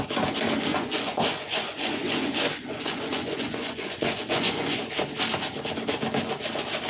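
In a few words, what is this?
shaving brush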